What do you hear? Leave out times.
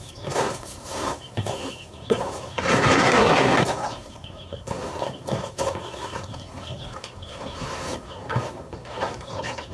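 Chickens cheeping and clucking in short high calls throughout.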